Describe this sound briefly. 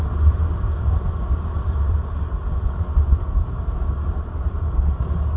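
Wind rumble and the drone of the engine and road picked up by a motorcycle-mounted camera while riding at speed.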